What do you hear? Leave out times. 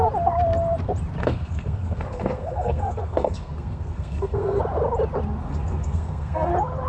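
Hens clucking and chattering, one wavering call after another, with a few sharp clicks among them.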